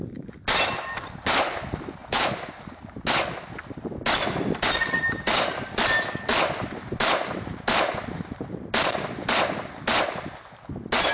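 A string of about twenty pistol shots fired a little under a second apart, starting about half a second in. Several shots are followed by a short ringing ping, the sound of steel plate targets being hit.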